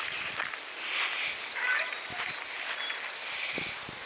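A high, rapid animal trill of many evenly spaced notes, starting about two seconds in and running on steadily. It sits over outdoor hiss, with scattered sharp clicks and rustles from the handheld microphone in the first two seconds.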